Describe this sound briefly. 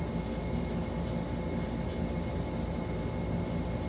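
Steady background hum with a faint high whine running underneath, even and unbroken, with no distinct events.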